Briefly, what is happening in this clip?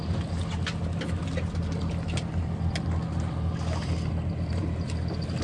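Boat engine idling steadily, a low even hum, with a few light clicks and knocks on board.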